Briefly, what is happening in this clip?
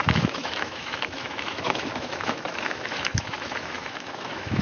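Mountain bike rolling over a dirt single-track trail: steady tyre noise with rattling and clicking from the bike, and several heavier thumps as it hits bumps.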